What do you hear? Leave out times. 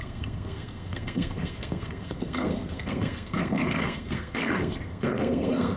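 Small terrier puppies and their mother play-fighting.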